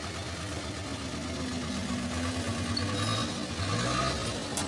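A vehicle engine idling steadily, with a brief rise in engine pitch near the end.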